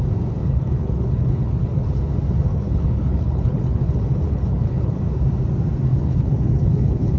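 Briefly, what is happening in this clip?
Airliner engines and airflow heard inside the cabin during the takeoff climb: a steady, loud low rumble with a faint thin whine above it.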